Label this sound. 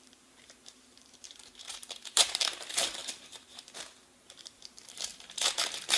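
card pack wrapper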